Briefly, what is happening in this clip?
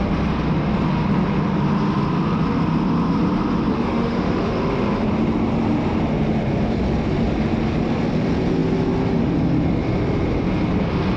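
Sportsman modified dirt race car's V8 engine heard from an onboard camera, revving up and easing off in a repeating cycle as the car laps the oval, with heavy rumble on the microphone.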